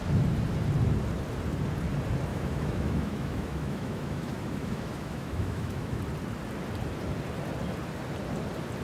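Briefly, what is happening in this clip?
Steady rain with low rumbles of thunder.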